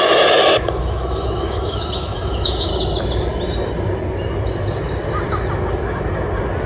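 A loud, steady buzz with several even tones that cuts off suddenly about half a second in. After it comes quiet outdoor ambience with a few short, high chirps and trills.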